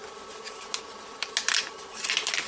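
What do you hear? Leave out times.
Clear plastic zip-lock bag being handled and its zip seal pulled open.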